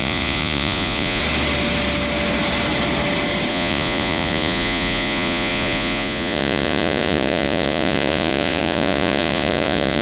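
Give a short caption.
Steady jet whine of a Boeing 737-300 at the gate, several high tones over a broad rumble.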